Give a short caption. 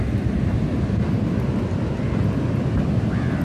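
Steady rushing noise of wind on the microphone mixed with the wash of big surf breaking on a sandy beach.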